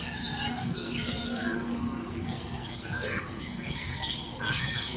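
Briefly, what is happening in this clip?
Small birds chirping, a rapid run of short high chirps.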